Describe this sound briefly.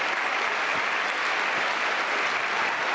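Large stadium crowd of football supporters applauding steadily, a dense unbroken clapping from the stands.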